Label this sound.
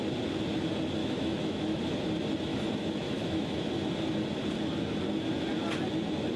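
turboprop aircraft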